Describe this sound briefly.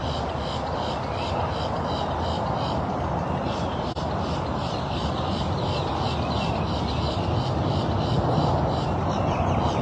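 Outdoor ambience: a steady background hum with many small birds chirping throughout.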